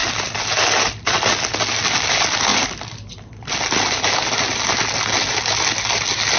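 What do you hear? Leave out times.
Clear plastic packaging bag crinkling as it is handled and opened.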